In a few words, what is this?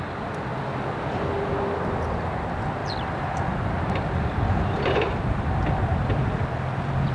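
mechanical hum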